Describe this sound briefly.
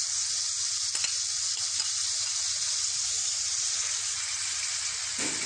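Chicken pieces sizzling in an onion and tomato masala in a metal pan, with a metal spoon stirring and scraping through them.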